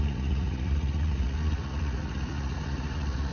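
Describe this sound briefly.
Engine of a tracked rice carrier loaded with sacks of grain, running as it drives across the field.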